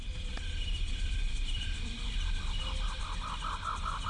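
Outdoor jungle ambience of insects chirring: several steady high-pitched tones, joined about halfway through by a rapid pulsing call of several pulses a second, over a low rumble.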